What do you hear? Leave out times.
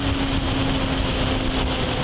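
Motorboat's outboard engine running at speed under heavy wind rumble and rushing water, with several sharp thumps at irregular moments.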